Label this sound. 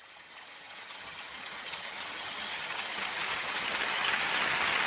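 applause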